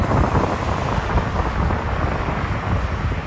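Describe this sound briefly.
Wind buffeting the microphone in uneven gusts, over a steady rumble of passing road traffic and a departing jet airliner's engines.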